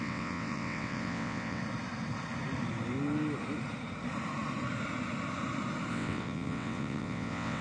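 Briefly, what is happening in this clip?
Steady rushing hiss of a blowtorch flame heating a seized suspension bolt so that candle wax melts into its threads.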